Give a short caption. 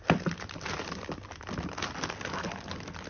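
Thin clear plastic packaging bag crinkling and rustling as hands pull it off a plastic blender jar.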